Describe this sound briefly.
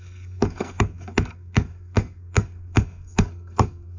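Claw hammer striking nails into wooden planks: a few irregular blows.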